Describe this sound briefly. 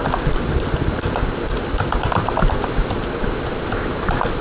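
Typing on a computer keyboard: irregular runs of quick keystrokes with short pauses between them.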